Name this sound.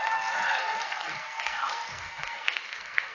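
audience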